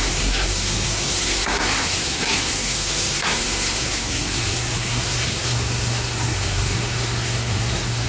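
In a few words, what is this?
frying food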